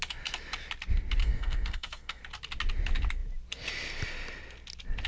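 Typing on a computer keyboard: a run of quick key clicks, with a brief pause a little past halfway.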